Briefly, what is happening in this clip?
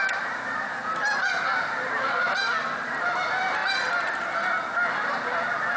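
A large flock of geese honking, many calls overlapping in a constant clamor.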